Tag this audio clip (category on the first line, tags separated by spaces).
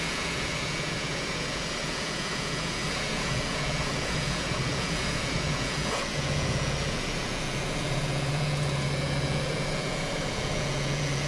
Sound effects > Other mechanisms, engines, machines
3D-Printer Machine Manufacturing